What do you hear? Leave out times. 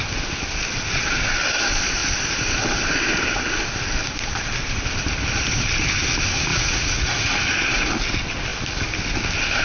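Snowboard sliding and scraping over packed snow on a downhill run.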